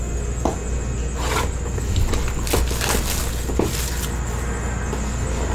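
Plastic shrink-wrap crinkling and tearing as it is peeled off a cardboard baseball-card hobby box, with a few small sharp clicks of the box being handled.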